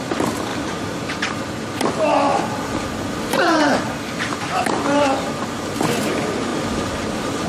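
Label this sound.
tennis rally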